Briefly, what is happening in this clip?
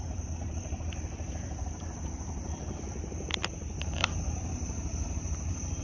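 Steady high-pitched insect chorus, with a low rumble underneath.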